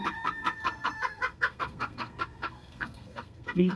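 Gamefowl hens clucking in a fast, even run of short clucks, about five a second, fading after about three seconds.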